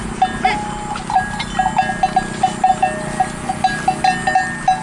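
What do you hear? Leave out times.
Bells hung on water buffalo clanking in a rapid, irregular patter as the animals move, each clank ringing one clear note.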